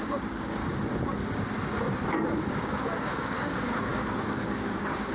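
Steady drone of a ship's engine heard on deck, under a steady high-pitched hiss, with a single knock about two seconds in.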